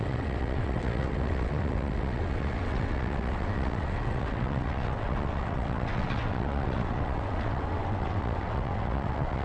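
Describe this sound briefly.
Close-up road traffic: a heavy semi truck with a container trailer rolling past, its diesel engine giving a steady low drone under the rumble of its many tyres on the asphalt.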